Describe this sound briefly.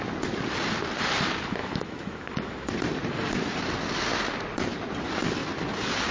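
Fireworks going off all around.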